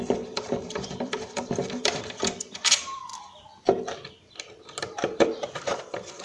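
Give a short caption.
Tamper-proof Torx screws being worked out of a Ford mass airflow sensor housing with a Torx bit driver: a run of small, irregular clicks and scrapes of metal on metal and plastic.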